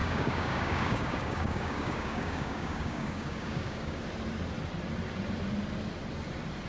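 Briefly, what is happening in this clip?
Road and traffic noise from a taxi driving through city streets.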